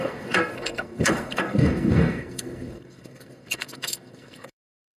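Hand tools clinking and knocking against the crankshaft pulley as a steel pulley-holder tool and a ratchet are fitted onto the pulley bolt. There is a quick series of sharp metal clanks, then a few lighter clicks about three and a half seconds in.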